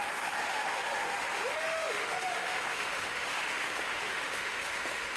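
Audience applauding loudly and steadily in an auditorium.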